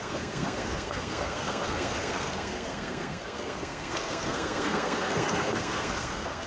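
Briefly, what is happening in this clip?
Heavy sea surf: large waves breaking and washing up a pebbly beach.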